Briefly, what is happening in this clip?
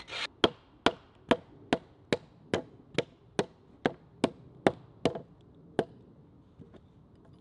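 Hand bow saw cutting through a wooden log in quick, even back-and-forth strokes.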